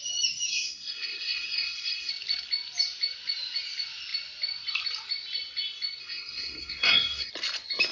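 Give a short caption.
Birds chirping and singing.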